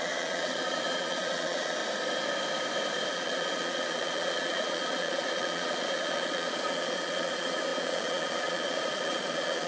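Amarine Made in-line blower fan running steadily: a constant rush of air with faint steady whining tones. It is switched on by its thermostat once the amplifier has passed 35 °C.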